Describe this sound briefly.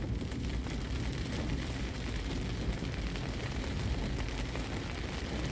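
Steady, loud wind rumble buffeting the microphone, with road noise from a vehicle travelling along the road.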